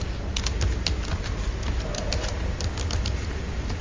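Computer keyboard typing: a quick, irregular run of faint key clicks, with a pause around the middle, over a low steady hum.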